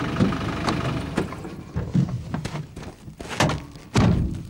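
A Land Rover pickup's engine idling, fading after about two seconds, then loud thunks of a car door about three and a half and four seconds in, with footsteps on dirt.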